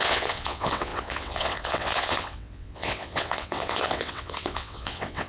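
Scissors snipping through a small plastic snack packet, the wrapper crinkling irregularly as it is held and cut, with a brief lull about two seconds in.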